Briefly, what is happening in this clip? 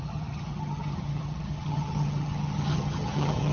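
A motor vehicle engine running nearby.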